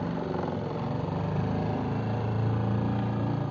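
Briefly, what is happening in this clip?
Small outboard motor on a fishing boat running steadily under way.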